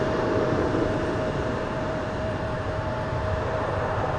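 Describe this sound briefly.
Boeing 737-800's jet engines running at high power on the runway.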